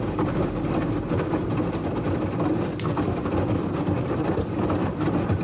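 LG TurboWash front-loading washing machine tumbling a wet cotton load during its main wash held at 50 °C: laundry and water slosh and splash in the drum in an uneven, continuous patter. A single sharp click comes about three seconds in.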